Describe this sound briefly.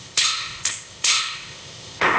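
Light hammer taps on the metal parts of a Hutchens air sander, driving a part out of its housing.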